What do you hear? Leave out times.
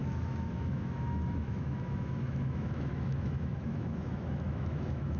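Inside a moving Tatra T3 tram car: a loud, steady low rumble of the wheels and running gear on the rails.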